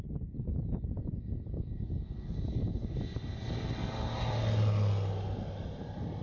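Single-engine propeller light aircraft making a low flyby. Its engine and propeller grow louder, peak about four and a half seconds in, then fade as it passes.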